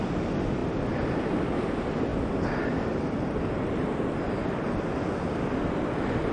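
Ocean surf washing over shore rocks, with wind buffeting the microphone in a steady low rumble.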